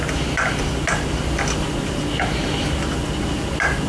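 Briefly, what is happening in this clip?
Nut driver turning small screws into a plastic pool pump diffuser.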